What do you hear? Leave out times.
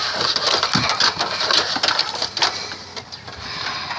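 Hands pressing a thin wire in under the carpet edge and plastic door-sill trim of a car: soft rustling and scraping with scattered small clicks.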